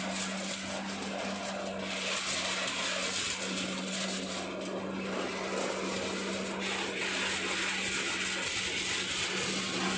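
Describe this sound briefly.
Areca-nut husking machine running with its small diesel engine, a steady hum under a dense, even clatter of dry nuts and husk being beaten and thrown out of the drum.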